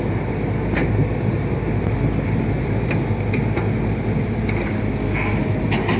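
Caterpillar 320C excavators' diesel engines running steadily as they dig, with scattered sharp metallic clinks of buckets and tracks.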